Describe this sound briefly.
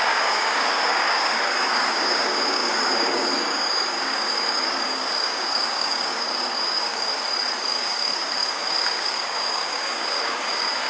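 Insects trilling steadily on a high, even pitch.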